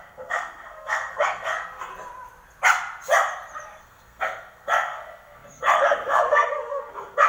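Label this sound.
dog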